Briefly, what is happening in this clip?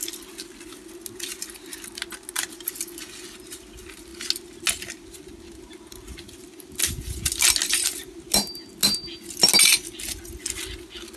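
Sharp clinks and clatter of hard broken plastic and small fragments being handled and tossed on concrete while copper wire is stripped out by hand.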